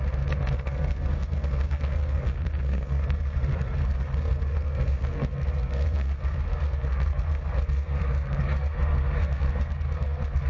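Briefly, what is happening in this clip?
Steady low rumble of wind buffeting the microphone and tyres rolling on asphalt, picked up by a camera mounted on a road bike ridden at about 35 km/h.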